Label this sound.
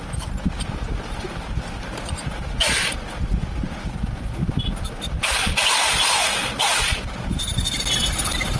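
electric drill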